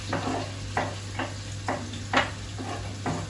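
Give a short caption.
Chopped onion and garlic scraped off a wooden cutting board into hot olive oil in a pot, sizzling.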